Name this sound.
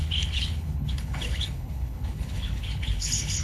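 birds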